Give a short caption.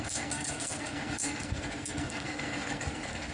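One-peso coins clinking together as fingers pick through a pile and sort them into groups of ten on a bedsheet: a quick, irregular run of small clicks. A steady low hum runs under them.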